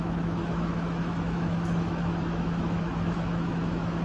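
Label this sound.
machine hum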